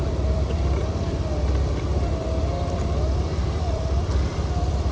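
Jeep Cherokee XJ engine running as it is worked to drive out of a snowy ditch: a steady low rumble with a whine that wavers up and down in pitch.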